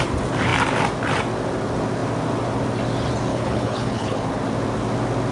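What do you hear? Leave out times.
ZIP System seam tape being pulled off its roll in a handheld dispenser and pressed onto a sheathing seam, heard as two spells of short raspy peeling sounds.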